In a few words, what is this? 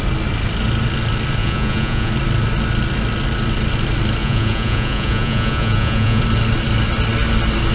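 lawn mower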